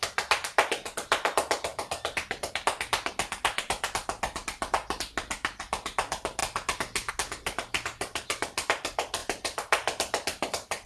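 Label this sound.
hand tapping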